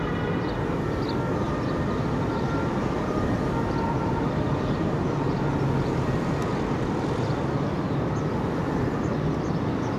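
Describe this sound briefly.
Steady distant city din heard from high above the rooftops, a low even rumble of far-off traffic.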